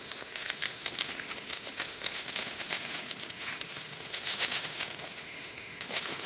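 Dry fallen leaves crunching and rustling under the paws of small terriers as they scamper and tussle, in quick, irregular crackles. A short run of low thumps comes about six seconds in.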